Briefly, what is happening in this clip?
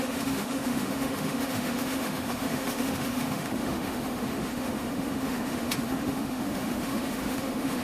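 Commercial planetary mixer with a wire whisk.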